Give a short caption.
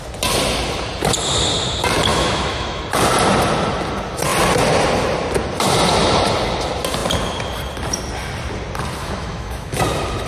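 Badminton rally.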